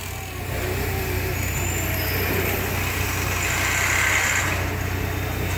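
1917 600-horsepower Snow gas compressing engine running steadily, a deep low-pitched engine sound.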